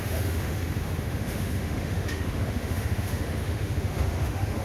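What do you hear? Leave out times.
Busy street ambience: a steady rumble of road traffic with indistinct voices of a crowd, and a couple of sharp clicks.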